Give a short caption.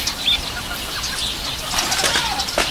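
Chickens moving about.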